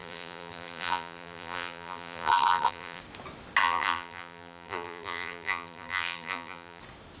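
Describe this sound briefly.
Hand-fitting of a power steering reservoir bracket and its bolts on a V8 engine's timing cover: scattered metallic clinks and knocks, a few of them louder.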